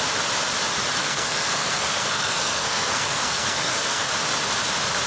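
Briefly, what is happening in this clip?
Small waterfall cascading over rock ledges into a shallow pool: a steady, even rush of falling water.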